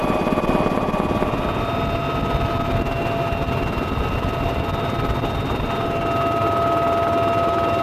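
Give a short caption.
Military helicopters and tiltrotor aircraft in flight: continuous rotor and turbine noise with a steady high whine. The mix of tones shifts abruptly a few times.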